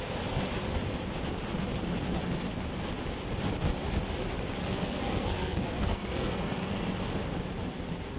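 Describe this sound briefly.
Strong wind and heavy rain buffeting an outdoor webcam's microphone: a loud, steady rushing noise with no breaks.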